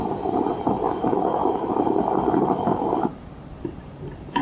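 Bialetti Moka Express stovetop espresso pot gurgling and sputtering as the brewed coffee rises into the upper chamber; the gurgle stops abruptly about three seconds in. Near the end a sharp clink of a glass bowl against a ceramic plate.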